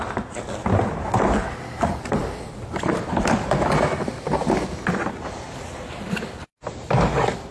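Irregular knocks and clunks of a RIDGID WD1685 wet/dry vacuum's plastic drum and fittings being handled to empty the water it has collected. The vacuum motor is off. The sound drops out completely for a moment near the end.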